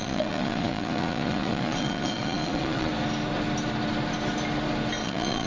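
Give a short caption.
Factory machinery running with a steady, even hum of several constant tones, with a few faint clicks at intervals.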